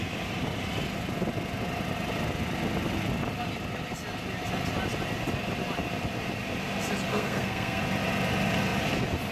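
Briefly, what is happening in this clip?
Small vehicle's engine running steadily while riding through streets, under a dense low rumble of road and wind noise.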